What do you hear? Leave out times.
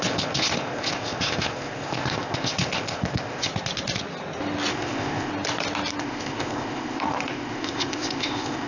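Cloth being handled while raw potato and papaya slices are wiped dry, giving irregular sharp clicks, scrapes and rustles.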